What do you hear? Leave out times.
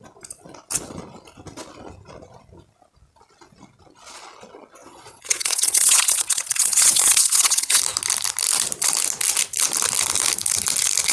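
Foil-lined plastic lollipop wrapper being torn open and crinkled by hand.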